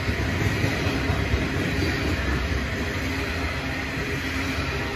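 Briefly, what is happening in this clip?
Last of three diesel-electric freight locomotives passes.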